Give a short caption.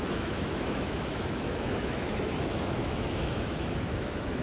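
Ocean surf breaking and washing over a coastal rock ledge, a steady rush of white water.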